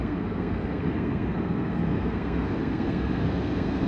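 Approaching train: a steady low rumbling drone that slowly grows louder.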